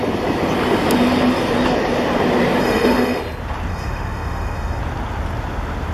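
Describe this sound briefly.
CNJ 113, an Alco-built 0-6-0 steam locomotive, running with its train, making a steady rhythmic beat over a low rumble.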